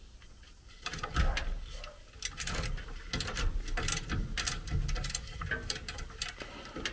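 Irregular small metal clicks and ticks of a service wrench working the pressure-tap screws on a gas furnace's gas valve, opening the inlet and manifold taps so the manometer adapters can be fitted.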